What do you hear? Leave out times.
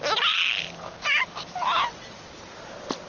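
A baby squealing and laughing in short excited bursts.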